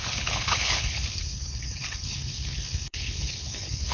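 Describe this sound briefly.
Dry leaf litter rustling and crackling faintly as hands part it and pick mushrooms, over a steady high hiss of forest background.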